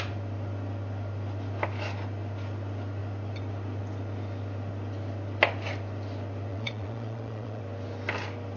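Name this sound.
microwave oven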